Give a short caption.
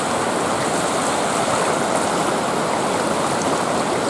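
Rough sea surf: waves breaking and washing against rocks and a concrete breakwater, a steady rush of water.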